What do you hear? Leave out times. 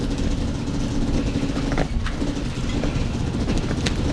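Electric power winch running steadily as it hoists a dinghy onto a boat's deck, a constant motor hum with scattered clicks and knocks.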